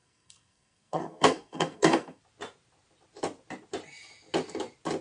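Parts of a Philips ProBlend 6 3D blender, its glass jar and base, knocking and clicking as they are handled and fitted together: one click at the start, then a run of irregular knocks and clatter from about half a second in.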